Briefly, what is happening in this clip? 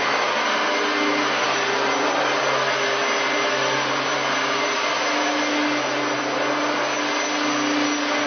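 Kenmore 3116 Heavy Duty Plus upright vacuum cleaner, made by Whirlpool for Sears, running on its low speed setting while being pushed over carpet. It is still loud: a steady rush of motor and airflow with a thin high whine on top.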